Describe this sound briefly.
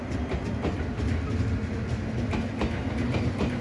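A train running along the track.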